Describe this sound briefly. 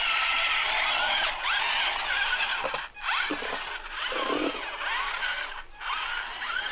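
Small electric motors and gearboxes of a toy radio-controlled tank-track chassis whining as it drives, the pitch rising and falling with the throttle, with squeaks and creaks from the tracks. The sound breaks off briefly again and again.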